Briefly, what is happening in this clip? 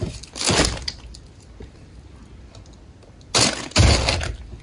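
Plastic sheeting crinkling and rustling as a canvas resting on it is turned by hand. The rustles come in short bursts.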